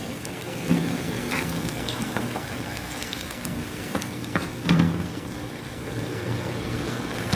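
Spaghetti being tossed with metal tongs in a frying pan of boiling pasta water and melting butter: a faint steady sizzle with a few short clicks and scrapes of the tongs against the pan.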